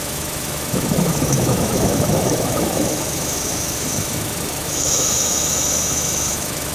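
Scuba diver breathing through a regulator underwater: a rumbling gurgle of exhaled bubbles starting about a second in, then the hiss of an inhaled breath for about a second and a half near the end, over a steady background hiss with scattered faint clicks.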